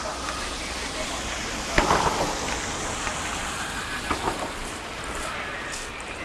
Wintertime in Helsinki, by the end of the nighty day. Some public spaces are transformed into ice hockey stadium. Walking along the street, one can hear the sound of pucks shocking on the wood borders, the comments on the sport radio & the screams of the players reverberated on the buildings around. Snowy environment can also be heard in the footsteps & specific sound of cars & trams rolling by.